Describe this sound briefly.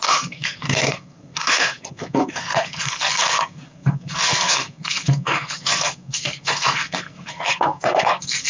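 A cardboard hockey-card hobby box is torn open and its wrapped card packs are pulled out and stacked, making irregular bursts of crinkling, tearing and rustling.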